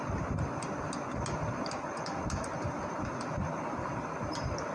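Metal spoon stirring a thick yogurt-and-spice batter in a bowl, with irregular light clicks of the spoon against the bowl over a steady background hiss.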